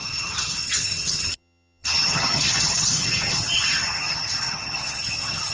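Outdoor ambience with a steady high-pitched insect drone and a few faint clicks; the sound cuts out completely for about half a second roughly one and a half seconds in.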